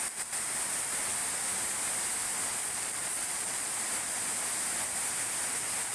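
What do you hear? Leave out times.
Heavy downpour.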